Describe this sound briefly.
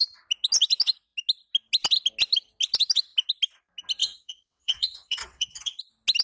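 European goldfinch twittering: rapid, high chirps strung into long phrases with short pauses between them.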